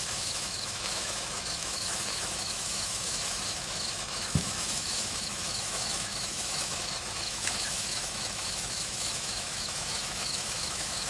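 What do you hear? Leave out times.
A handheld neon sparkler burning with a steady fizzing crackle.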